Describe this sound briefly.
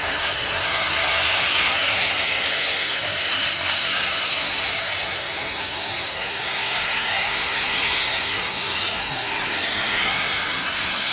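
Boeing 737-800 airliner's CFM56 jet engines running as it rolls along the runway after landing: a continuous rushing jet noise that swells and eases gently a few times.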